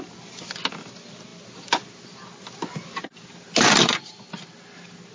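Scattered light clicks and knocks of hand tools on metal engine parts, with one sharp click about one and a half seconds in and a short rattling clatter about three and a half seconds in, the loudest sound.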